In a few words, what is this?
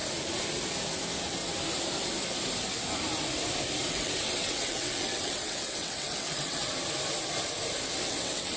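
jet engine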